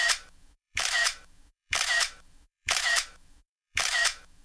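Camera shutter clicking five times, about once a second, each a quick double click with a short fading tail.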